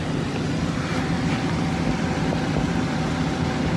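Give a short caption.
Steady rushing rumble of a lahar from Mount Semeru, a volcanic mudflow of water, sand and rocks, pouring down a rocky riverbed.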